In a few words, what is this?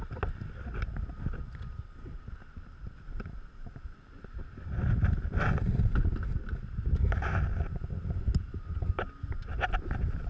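wind noise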